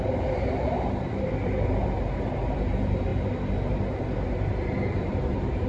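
Steady low rumble and running noise of a Singapore MRT Circle Line train moving through a tunnel, heard from inside the carriage.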